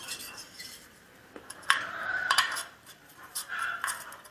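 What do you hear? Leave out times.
Metal engine parts and hand tools clinking and clattering as they are handled during small-engine reassembly.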